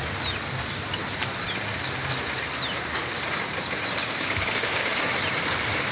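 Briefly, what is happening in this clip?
Wind in a bamboo grove: a steady rush of leaves.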